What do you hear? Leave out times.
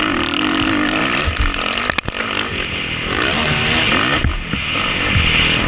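Motocross dirt bike engine revving hard and dropping back as the rider races through turns and jumps, with choppy wind buffeting and clatter on a helmet-mounted camera.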